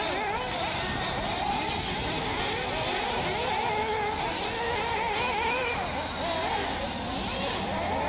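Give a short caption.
Several 1/8-scale nitro RC buggy engines revving up and down as the buggies race, their overlapping whines rising and falling in pitch.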